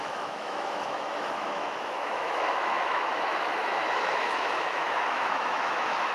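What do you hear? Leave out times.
Jet engines of a four-engined Boeing 747 freighter running as it rolls along the airfield.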